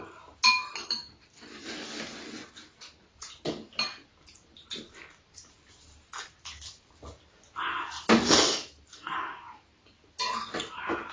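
Metal spoons clinking and scraping against bowls during a meal, opening with two ringing clinks, followed by scattered lighter taps. A louder, brief noisy sound comes about eight seconds in.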